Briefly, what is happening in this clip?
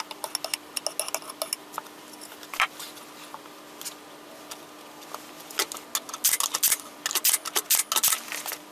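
Many short, sharp clicks and knocks, some in quick runs, from wooden pieces and tools being handled and set down on a plywood work surface. A faint steady hum lies underneath.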